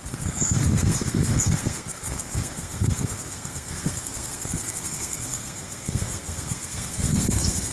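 Steady high-pitched insect chorus, with a few short falling bird whistles about half a second in and again near the end. Irregular low rumbles and thumps, the loudest sounds, come about half a second in and through the last few seconds.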